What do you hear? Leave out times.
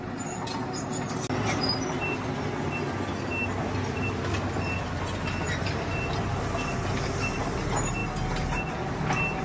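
Bulldozer's diesel engine running steadily under load, with frequent clanking and knocking from its steel tracks and the stone it pushes.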